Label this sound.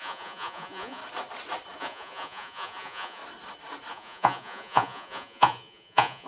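hand saw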